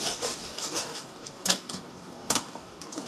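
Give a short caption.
A padded fabric carrying case being unbuckled and opened: its nylon rustles and flaps while its plastic strap buckles give a few sharp clicks.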